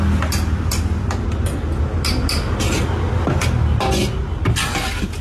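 An oversized metal ladle scraping and knocking against a large steel wok as fried rice is scooped out, making a series of sharp clinks and scrapes. The loudest knocks come about three and a half and four seconds in. A low steady hum runs underneath.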